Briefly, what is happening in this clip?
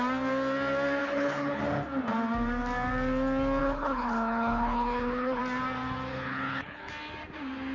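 Naturally aspirated 1.6-litre four-cylinder engine of a Honda Civic EG hill-climb race car running hard at high revs. Its pitch climbs through each gear and drops sharply at several upshifts.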